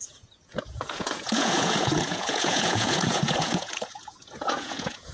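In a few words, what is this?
water splash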